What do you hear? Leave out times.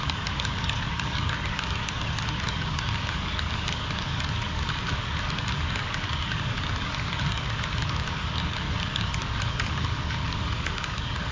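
HO scale model train running on the layout: a steady rolling rumble with a dense crackle of fine clicks throughout.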